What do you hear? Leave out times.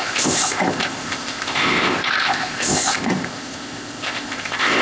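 Automatic button-feeding button-attaching sewing machine at work with its button feeder.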